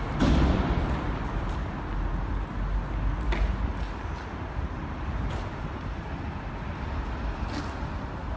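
Outdoor background noise: a steady low rumble with a few scattered clicks, and a single louder thump about half a second in.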